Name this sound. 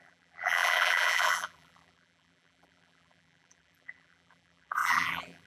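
breath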